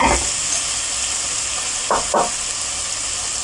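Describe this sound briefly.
A spatula stirring and scraping spiced tomato masala in a black pot.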